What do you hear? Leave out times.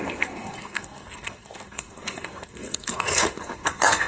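Close-up chewing and mouth sounds of a man eating sticky rice with stir-fried angled gourd and egg.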